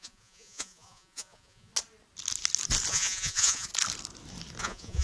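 A few isolated clicks, then from about two seconds in a continuous dense crinkling of a chocolate bar's wrapper being handled and crumpled.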